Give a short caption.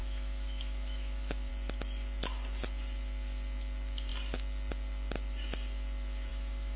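Steady electrical mains hum, with a dozen or so sharp, irregular computer mouse clicks over it while a rectangle is drawn and selected.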